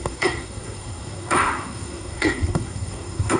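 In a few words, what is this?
wall clock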